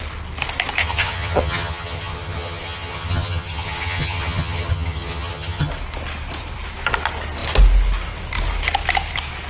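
Backgammon dice rattling and clattering onto a wooden board, then checkers clicking against the board as a player moves them, in several quick clusters of sharp clicks with a few dull knocks between.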